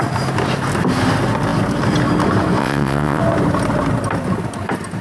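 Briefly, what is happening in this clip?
Car driving on a dirt street, heard from inside the cabin: the engine note rises and falls as it accelerates and shifts gears, over steady road noise, with scattered clicks and knocks.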